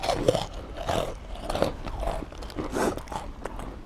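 A person chewing a crisp white cracker: a string of crunches, about one every half second.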